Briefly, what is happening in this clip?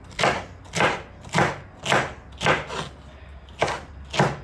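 Chef's knife chopping crisp vegetables (cabbage, red pepper, spring onion) on a bamboo cutting board.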